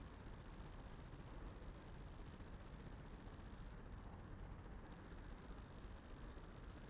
Berlin Buch, Lietzengraben - cricket and high voltage
Berlin Buch, Lietzengraben ditch, summer night, warm and humid, electric crackling from high voltage line and a cricket nearby. Autobahn noise from afar.
(Sony PCM D50, Primo EM172)
Deutschland, 14 August, ~21:00